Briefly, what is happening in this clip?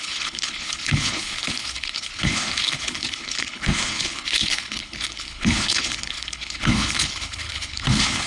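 A 12-inch Tramontina machete chopping into a dry fallen maple log.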